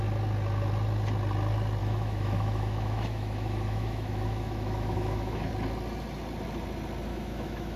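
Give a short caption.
JCB 3DX backhoe loader's four-cylinder diesel engine running steadily while the machine digs.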